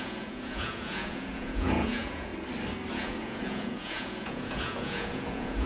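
Experimental soundtrack of rhythmic rasping, scraping strokes about twice a second over a low held tone, with a deep thump about every four seconds.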